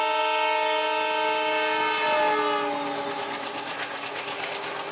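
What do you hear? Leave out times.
Indian Railways WDM-3A diesel locomotive sounding its multi-tone horn.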